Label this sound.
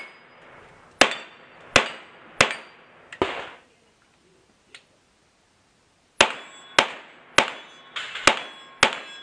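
gunshot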